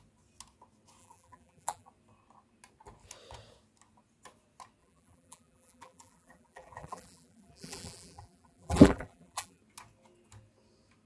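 Small clicks, taps and rubbing from a Siku Mercedes-Benz Zetros toy fire engine being handled, its plastic and die-cast parts worked by hand, with one louder knock about eight and a half seconds in.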